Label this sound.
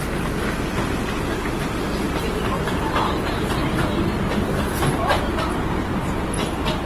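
miniature train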